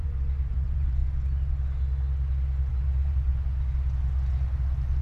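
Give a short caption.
Single-engine Cessna light aircraft taxiing, its piston engine and propeller running steadily at low power with a deep, even drone.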